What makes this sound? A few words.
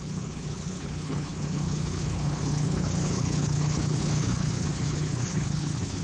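vehicle engine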